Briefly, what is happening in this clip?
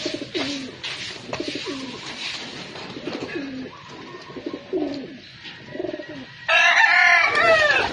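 Domestic pigeons cooing over and over, one low warbling coo after another.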